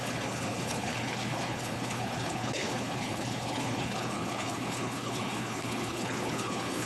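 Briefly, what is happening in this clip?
Thick curry gravy simmering in a pan, a steady bubbling with faint scattered pops over a constant low hum.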